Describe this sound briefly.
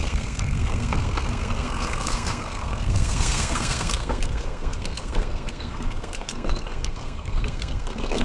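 Mountain bike ridden over a rough trail: wind buffeting an action camera's microphone, with tyre noise and scattered knocks and rattles from the bike.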